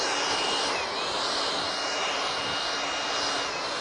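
Cordless electric pollen blower running steadily, its small fan motor giving a high whine over a rush of air as it blows bayberry pollen onto the trees. The pitch dips briefly about a second in and again near the end.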